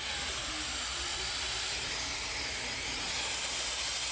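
Hand-held hair dryer with a concentrator nozzle switched on right at the start, then blowing a steady rush of air with a faint high whine.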